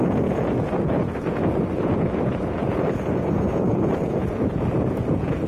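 Wind buffeting the microphone while cycling at about 25 km/h: an uneven, fluttering rush of noise.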